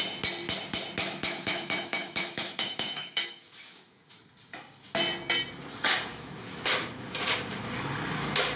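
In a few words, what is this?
hammer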